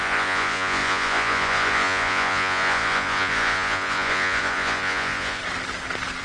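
A large crowd applauding in a sustained wash that slowly dies down toward the end, heard on a 1942 recording with a steady low hum under it.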